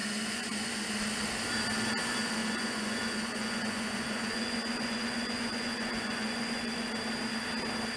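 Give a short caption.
A tricopter's three brushless motors and propellers in flight, heard from the camera on board: a loud, steady whine and hum with a rushing noise, holding a nearly steady pitch.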